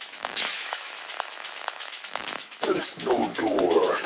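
Sparse passage of a minimal techno track: short clicks about two a second on a steady beat, a burst of hiss about half a second in, and a grainy mid-range sound swelling near the end.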